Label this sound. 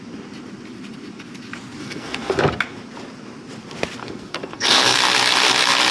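electric ratchet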